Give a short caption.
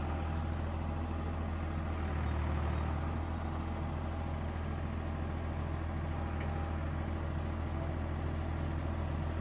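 Ford compact tractor engine running steadily as the tractor is driven across grass.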